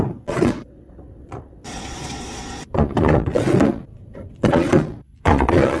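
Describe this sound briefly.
Clear plastic fridge organizer bins, an egg-holder drawer and a salad spinner being handled on a countertop: a long run of irregular clicks, clacks and thunks of hard plastic knocking and sliding.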